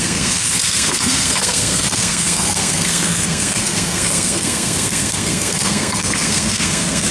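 Rustling and light patter of macaques scampering over dry leaves and grass, with a louder burst of rustling about a second in and scattered small clicks, over a steady outdoor hiss.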